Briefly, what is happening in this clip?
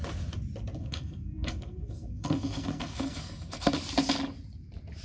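Blue plastic bucket knocking and scraping on stone pavers as a puppy pushes it along. There is a run of light clicks and bumps.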